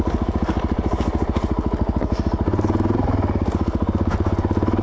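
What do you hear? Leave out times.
Suzuki DRZ400S's single-cylinder four-stroke engine running under way on trail. Its pitch rises and falls a few times as the throttle is worked, with scattered short knocks and clatter.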